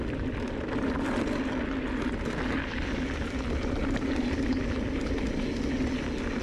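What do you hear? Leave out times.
Mountain bike rolling downhill on a gravel and dirt trail: rushing wind on the handlebar camera and tyre noise on loose dirt, with a steady humming buzz under it and scattered small rattles and ticks.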